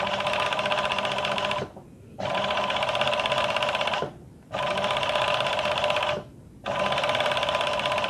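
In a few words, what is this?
sewing machine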